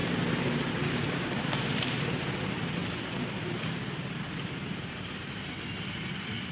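Steady background noise with a low, even hum running under it, easing slightly about halfway through.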